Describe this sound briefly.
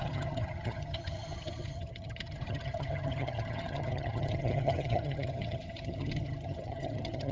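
Underwater sound of scuba divers breathing through their regulators.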